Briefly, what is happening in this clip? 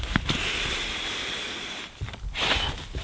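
Crinkly rustling of an inflatable sleeping pad and its nylon pump sack as air is pressed into the pad, coming in several swells with a few sharp crackles and clicks.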